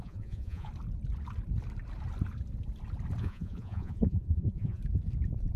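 Shallow muddy water splashing and sloshing as hands and a seine net are swept through it, with scattered small splashes over a steady low rumble.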